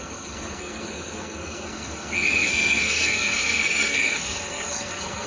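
CNC lathe turning a metal workpiece under a stream of coolant, the spindle and coolant spray running steadily. About two and a half seconds in, a high steady whine from the cutting tool comes in louder for about two seconds, then drops away.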